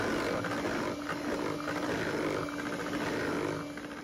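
Electric hand mixer running at a steady speed, its twin beaters churning a runny mixture of whipped cream and milk. The motor cuts off shortly before the end.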